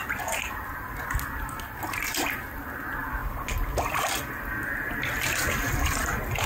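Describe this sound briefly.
Wet handling sounds of a freshly caught white bass being unhooked by hand.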